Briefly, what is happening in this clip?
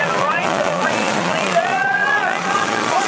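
A pack of hobby stock race cars running together, their loud engines rising and falling in pitch as they race past.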